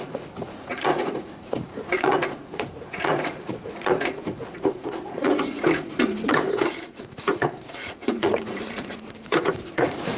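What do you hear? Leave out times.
Ratchet with a thin-wall O2 sensor socket clicking in short strokes as a downstream oxygen sensor is unscrewed from the exhaust pipe, mixed with metal clinks and knocks of the tool and sensor. The clicks come in irregular bunches.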